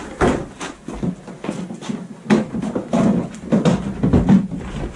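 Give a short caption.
Hurried handling of a Ski-Doo snowmobile's plastic hood and body panels: a fast, irregular run of clicks, snaps and knocks from clips and fasteners coming loose, with heavier thuds as parts are lifted off and set down.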